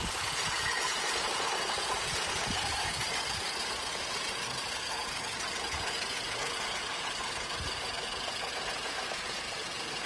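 Roundhouse Tom Rolt live-steam garden-railway locomotive running with its train, a steady hiss and rattle that fades gradually as it pulls away.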